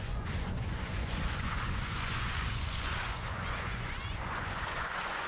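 Wind buffeting the camera's microphone as the skier travels downhill, over the hiss of skis sliding on snow that swells and fades with each turn. The noise eases off right at the end as the skier slows down.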